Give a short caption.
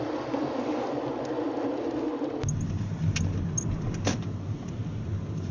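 Road and engine noise inside a Toyota Vellfire's cabin while driving, sped up to triple speed so it sounds higher-pitched.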